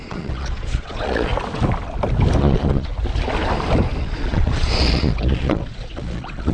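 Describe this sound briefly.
Boarding and setting off in a plastic sit-on-top kayak: repeated knocks and bumps against the hollow hull and paddle splashes in the water, with wind buffeting the microphone.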